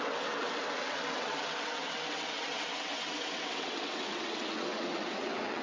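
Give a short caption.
A field of NASCAR race cars running together at speed, many V8 engines with their notes bending up and down.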